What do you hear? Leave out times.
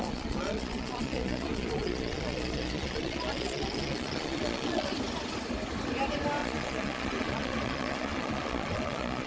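City street ambience: a steady low rumble of traffic and idling vehicles.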